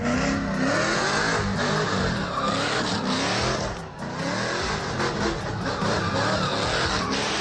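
Chevrolet Camaro doing a burnout: the engine revving hard, its pitch rising and falling again and again, over the screech of spinning rear tyres. The sound cuts off abruptly near the end.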